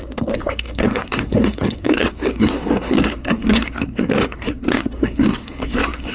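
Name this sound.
chewing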